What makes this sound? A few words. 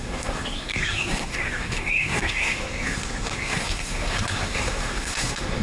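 birds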